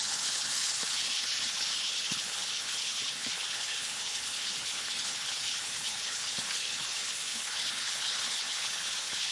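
Chicken tikka skewers sizzling in a little sunflower oil on a hot flat iron tawa: a steady frying hiss with a few scattered small pops and clicks.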